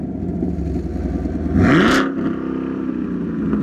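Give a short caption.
Chevrolet Camaro SS's 6.2-litre LT1 V8 idling through an aftermarket MBRP axle-back exhaust.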